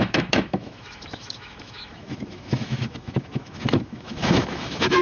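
Hammer tapping quickly on wood, about six light blows in the first second, seating the mortise-and-tenon joints of a nail-free wooden TV stand. Then scattered wooden knocks and scraping as the frame is shifted and handled, loudest near the end.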